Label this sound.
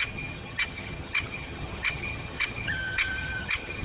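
woodpecker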